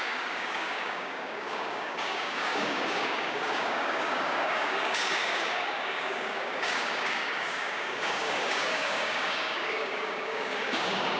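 Ice hockey game sound in an echoing rink: sharp cracks of stick and puck striking, or hits on the boards, come at irregular moments, about seven of them, over a steady wash of skating and crowd noise.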